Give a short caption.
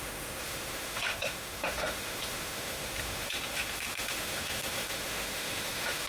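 Sliced sausage and green onion frying in oil in a nonstick pan: a steady sizzle. Sharp clicks and scrapes come throughout as a wooden spatula stirs the food against the pan.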